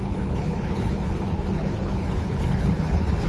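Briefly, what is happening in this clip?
Cummins ISB 6.7 inline-six diesel of a BCI Citirider bus running steadily at cruising speed, heard from inside the passenger cabin together with tyre and road noise.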